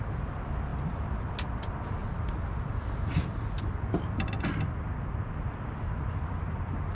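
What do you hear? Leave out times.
A steady low motor hum.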